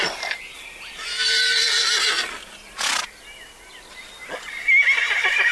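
A horse whinnying twice: a wavering call a little over half a second in, and another from about four and a half seconds in, with a short sharp sound between them.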